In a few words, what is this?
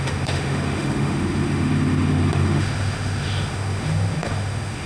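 softball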